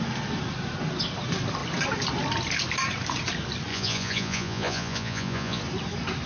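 Water splashing and dripping in a stainless steel bowl as lemongrass stalks are rinsed by hand, in scattered small splashes, the loudest a little past two and a half seconds in.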